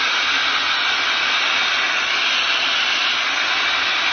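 Loud, steady FM radio static, a hiss with no station, from a 5 V Bluetooth amplifier module in FM mode tuned to 87.5 MHz, playing through its two small speakers.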